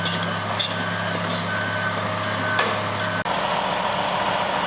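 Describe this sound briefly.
Diesel-powered crawler sideboom pipelayers and other heavy pipeline machinery running.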